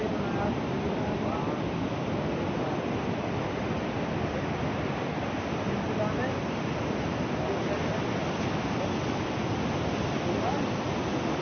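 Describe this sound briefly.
Steady rushing of a fast, rock-strewn glacial mountain river, an even noise with no breaks.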